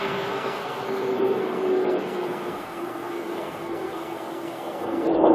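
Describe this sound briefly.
Fighter jet, taken for an F/A-18, flying overhead.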